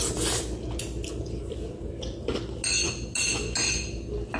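Metal fork clinking and scraping on a ceramic plate, with about four sharp clinks in the second half. Soft eating sounds from a mouthful of spaghetti come first.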